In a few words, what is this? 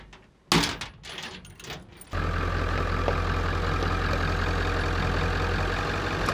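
diesel engine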